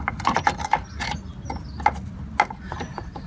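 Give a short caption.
VW T4 sliding door's metal bottom roller bracket being pushed along its lower guide track by hand, giving irregular metallic clicks, knocks and light scraping.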